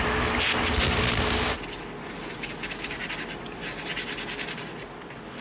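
A soft soapy sponge scrubbing the outside of a glass bottle in a sink of soapy water, wet rubbing and scratching with a louder scrape about half a second in. About one and a half seconds in it drops abruptly to a much quieter faint rustle.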